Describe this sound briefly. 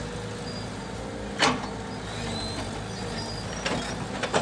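Tracked excavator's diesel engine running steadily with its hydraulics working as the bucket churns wet concrete in a steel mixing box. Several sharp clanks of the bucket striking the box.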